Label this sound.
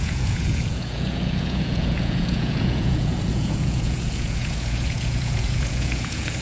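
motor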